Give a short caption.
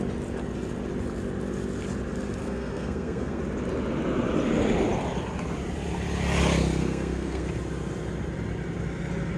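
Roadside traffic: motorbike and car engines going by on the road, their hum swelling and fading as each one passes.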